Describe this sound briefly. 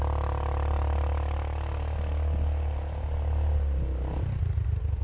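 Polaris Sportsman 500 ATV's single-cylinder engine with an aftermarket Hotseat exhaust, running steadily under throttle.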